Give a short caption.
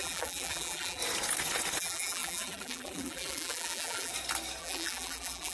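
Live field crabs scrabbling inside an aluminium pot, their legs and claws making a busy patter of small scratches and clicks against the metal.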